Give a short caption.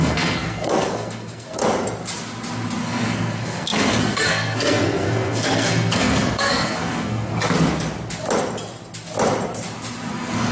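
CNC transformer lamination cut-to-length machine running: the steel strip is fed through while the punching heads and mitre swing shear stroke again and again, giving repeated sharp thumps and clacks at uneven spacing over a steady low machine hum.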